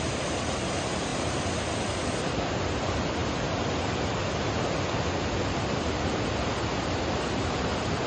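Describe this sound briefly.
Mountain river rushing over boulders in whitewater rapids: a steady, loud rush of water.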